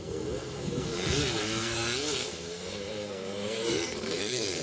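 Small dirt bike engine revving up and down as it is ridden around a dirt track, its pitch rising and falling over and over.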